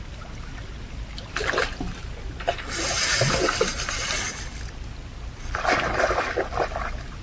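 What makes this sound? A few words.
fish splashing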